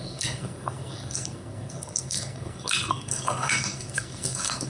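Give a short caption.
Close-up eating sounds: soft, wet chewing and lip smacks as a mouthful of chicken pulao and curry is eaten by hand, with scattered small clicks throughout.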